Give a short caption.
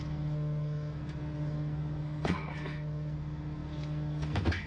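Bulky-item refuse truck's engine running steadily.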